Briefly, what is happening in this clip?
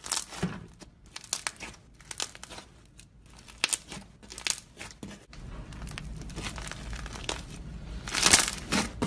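Foam-bead slime (floam) being pressed and kneaded by hand, crackling and popping in irregular bursts.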